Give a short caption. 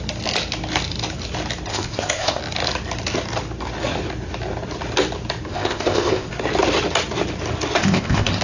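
Clear plastic packaging being handled and pried at by hand.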